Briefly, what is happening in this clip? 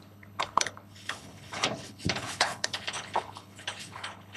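Plastic solar DC cable connectors on a microinverter's leads being handled and pushed together by hand: an irregular run of sharp clicks and rattles.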